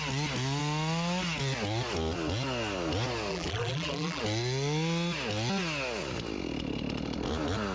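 Two-stroke chainsaw cutting into a log, its engine revved up and down over and over. About six seconds in it drops back to a lower, steadier run.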